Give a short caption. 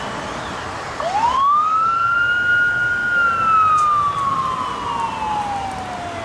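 Police motorcycle's siren sounding one slow wail.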